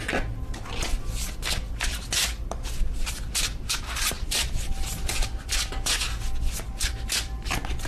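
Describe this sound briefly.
Tarot deck being shuffled by hand: an irregular run of quick card snaps and rustles.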